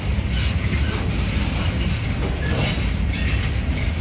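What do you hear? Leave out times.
Freight train's loaded flatcars rolling slowly through a rail yard: a steady low rumble of wheels on track.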